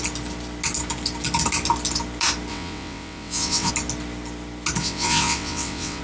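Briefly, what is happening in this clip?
Typing on a computer keyboard: bursts of rapid key clicks with short pauses between them.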